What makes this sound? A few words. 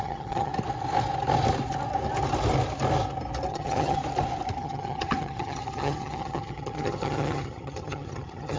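motor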